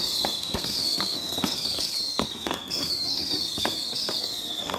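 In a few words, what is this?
fireworks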